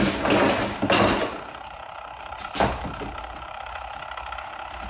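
Handling and rummaging noises while fetching a AA battery: a few scraping, rustling sounds over the first second and a half, then a single sharp click near three seconds in.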